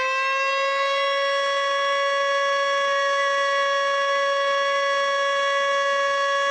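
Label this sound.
siren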